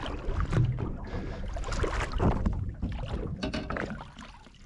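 Irregular knocks and clatter in a small boat as a little jewfish (mulloway) is landed, with a couple of heavier thumps about a second and two and a half seconds in.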